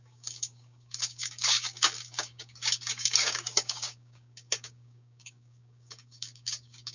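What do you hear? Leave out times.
Foil wrappers of Bowman 1st Edition baseball card packs being torn open and crinkled by hand, in about five bursts of rustling with pauses between. A steady low hum runs underneath.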